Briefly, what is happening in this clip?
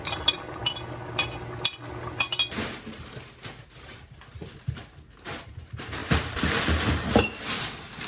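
A pot of red stew simmering over a steady low hum, with a few clicks and knocks.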